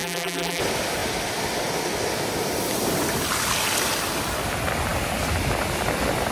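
Ocean surf breaking and washing over wet sand, with wind buffeting the microphone. A hiss of foamy water spreads across the sand about halfway through.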